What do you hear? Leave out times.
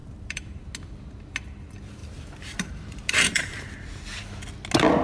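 Hand tools and a removed diesel fuel filter housing handled on a hard floor: irregular scraping, rubbing and sharp metal clinks.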